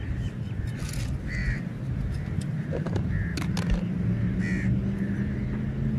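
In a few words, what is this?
crow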